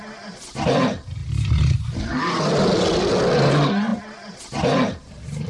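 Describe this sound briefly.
Lion roaring: a run of long, loud roars one after another, separated by short breaks.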